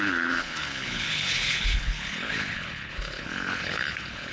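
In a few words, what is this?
motorcycle engine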